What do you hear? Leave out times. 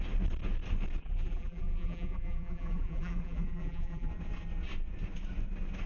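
Inside a moving single-deck bus: steady low road rumble and frequent fittings rattling while the bus runs. Later, a whine from the drive falls steadily in pitch as the bus slows, and the overall noise drops.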